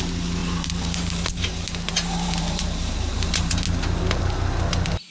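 Meat sizzling on a wire grill grate over a wood fire, with frequent sharp pops and crackles over a steady low hum. It cuts off abruptly shortly before the end.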